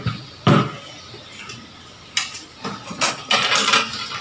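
Scattered sharp clicks and knocks of a fishing rod and spinning reel being handled and fitted together at the reel seat. The loudest knock comes just under a second in, with a quick run of scraping clicks near the end.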